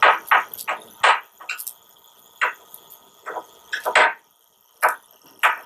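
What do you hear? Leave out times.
A screwdriver tightening Phillips-head bolts into the metal trolley frame: a string of irregular sharp metallic clicks and knocks.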